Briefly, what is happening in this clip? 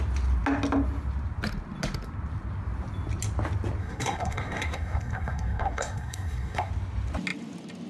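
Socket wrench clicking and clinking on the steel oil-pan bolts as they are loosened one by one.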